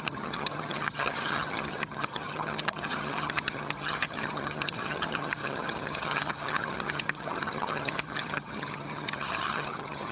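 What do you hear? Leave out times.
Wind rushing over the microphone and choppy water slapping and splashing against a kayak hull, a steady noise with uneven swells.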